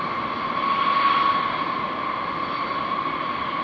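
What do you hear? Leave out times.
B-52H Stratofortress engines (Pratt & Whitney TF33 turbofans) running at taxi power.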